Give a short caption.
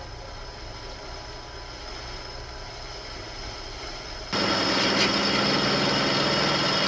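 Benchtop drill press running while its bit drills holes in a steel cross member. The motor hum is steady.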